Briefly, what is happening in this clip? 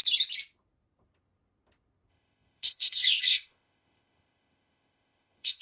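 Lovebirds calling in high-pitched voices.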